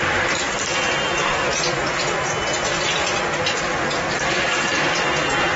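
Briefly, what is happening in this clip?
Breaded potato patties shallow-frying in oil over a low flame: a faint, soft sizzle scattered with small pops and crackles.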